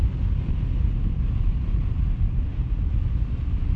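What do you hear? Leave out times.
Wind rushing over the microphone of a motorcycle moving at highway speed: a loud, steady, low rumble of wind and road noise.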